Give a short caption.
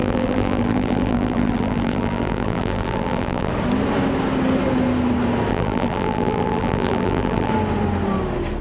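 Volvo B7TL double-decker bus heard from inside while moving: a steady loud whine from its cooling fan over the engine running.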